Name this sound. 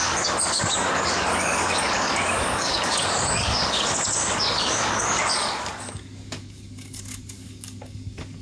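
birds, knife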